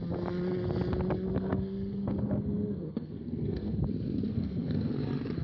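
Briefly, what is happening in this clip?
Škoda Fabia R5 rally car's 1.6-litre turbocharged four-cylinder engine running hard round the circuit.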